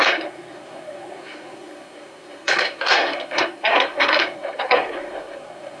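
Rocks being set down by hand on the glass bottom of an aquarium, clacking against the glass and against one another: a short clatter at the start, then a run of separate clacks about two and a half to four and a half seconds in.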